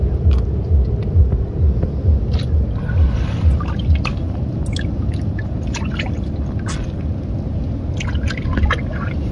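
Small wet splashes and drips as fish are handled on a wet net and dropped into a steel bowl of water, a scatter of short sharp ones between about two and a half and nine and a half seconds in, over a steady low rumble.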